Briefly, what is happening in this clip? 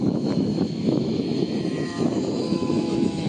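Lazer 25cc petrol engine and propeller of an 82-inch scale model de Havilland Chipmunk, running as the plane flies past overhead.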